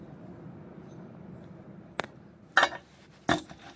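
Three short, sharp knocks of metal on wood, the last two louder, as an old steel spin-on oil filter and a round steel ring are set down on a wooden table.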